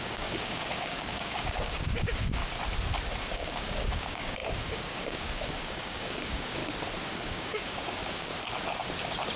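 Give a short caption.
Chamois-coloured Alpine goat feeding from a plastic bucket: irregular crunching and clicking as she eats.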